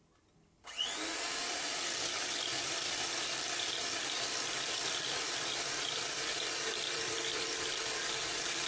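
Kent 150 W electric hand mixer switched on about half a second in, spinning up and then running steadily as its twin beaters whip fresh cream in a glass bowl.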